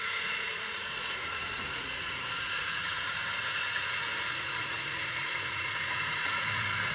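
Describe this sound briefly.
Electric coffee grinder grinding espresso beans.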